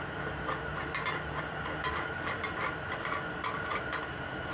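Light, irregular metallic clicks and ticks as a nut is turned by hand on a small engine's crankshaft, holding a sheet-metal degree wheel loosely in place.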